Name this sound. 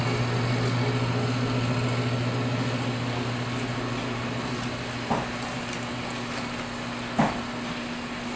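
paper cutter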